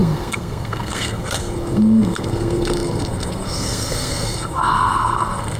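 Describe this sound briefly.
A person eating cooked river clams by sucking the meat out of the shells: sharp sucking clicks and short hissing slurps. There are two short hummed "mmm"s of relish.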